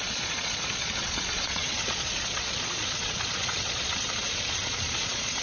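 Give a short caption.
Steady rushing and splashing of water pouring from a splash-pad fountain feature, a stream spilling onto wet ground. The sound goes on unbroken at an even level.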